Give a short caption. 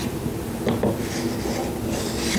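Hand plane shaving a thin walnut strip.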